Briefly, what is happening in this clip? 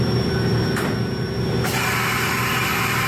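Kuraki KV-700 CNC milling machine running, with a steady high whine over a low hum.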